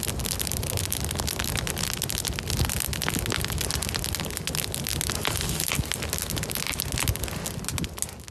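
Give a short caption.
Wood fire crackling and popping loudly, with many sharp cracks, as a plucked duck is held in the flames to singe off the last of its feathers.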